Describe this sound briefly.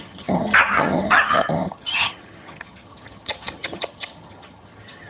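Small long-haired dog, a Pekingese, barking and growling in playful bursts as it rolls and wriggles about.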